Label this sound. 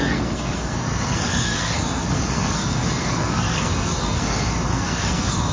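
insect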